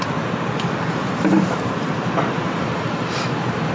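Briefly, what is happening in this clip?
Steady street background noise with traffic, broken by scattered light clicks and knocks of a crepe vendor's utensils and jars.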